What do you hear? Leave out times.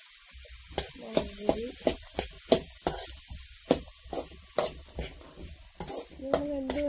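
Steel spoon stirring sprouted pulses in a steel bowl.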